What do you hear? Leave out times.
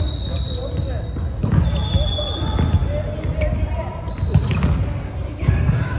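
Indoor volleyball play echoing in a large gym: the ball is struck and hits the court a few times, and players shout and call out. Short high squeaks, typical of shoes on the wooden floor, come several times.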